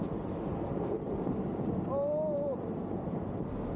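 Wind buffeting the microphone over a vehicle engine running. About two seconds in, a person gives one short call that rises and falls.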